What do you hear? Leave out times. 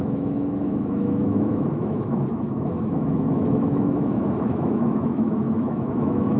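Toyota 86's FA20 flat-four boxer engine, breathing through an unequal-length header and resonated full exhaust, heard from inside the cabin with a low rumble.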